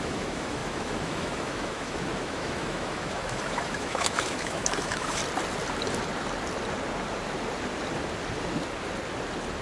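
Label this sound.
ocean waves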